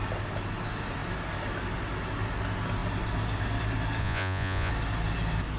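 Steady low hum with faint hiss while red jelly is stirred with a metal spoon, and a single sharp click of the spoon against the vessel about four seconds in.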